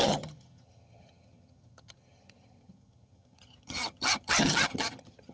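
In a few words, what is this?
impact driver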